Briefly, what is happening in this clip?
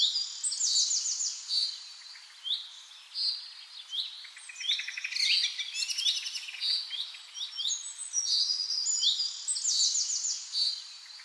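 Small songbirds singing and chirping continuously, with quick repeated trills and chirps.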